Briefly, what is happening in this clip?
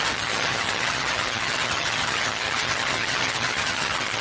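Steady rain falling, an even hiss without breaks.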